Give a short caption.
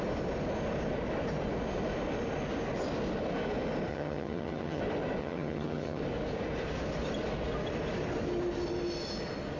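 CN grain train's covered hopper cars rolling across a steel truss bridge, a steady rumble and clatter of wheels on rail.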